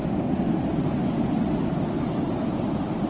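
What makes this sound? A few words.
ocean waves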